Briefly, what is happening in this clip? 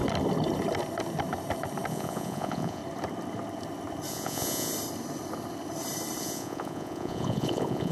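A scuba diver's regulator breathing, heard underwater.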